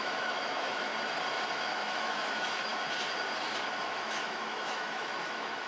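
Container freight train's wagons rolling past close by: a loud, steady rush of steel wheels on rail with a few high steady tones, and a run of regular clicks, about one every half second or so, as wheels cross rail joints in the middle of the pass.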